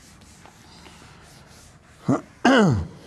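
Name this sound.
blackboard duster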